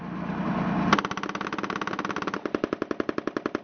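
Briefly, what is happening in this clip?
Repeated bursts of automatic gunfire from weapons mounted on a LAV-25 armored vehicle, a machine gun among them, in several runs of rapid shots broken by short gaps.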